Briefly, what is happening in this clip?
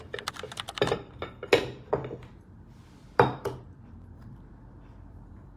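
Ceramic dishes set down on a wooden table.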